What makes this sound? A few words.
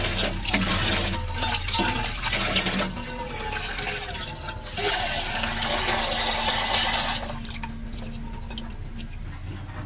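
water tap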